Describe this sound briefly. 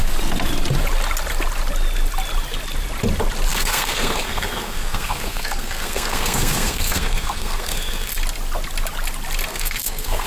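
River water lapping and splashing against a small fishing boat's hull, with scattered irregular knocks and clicks.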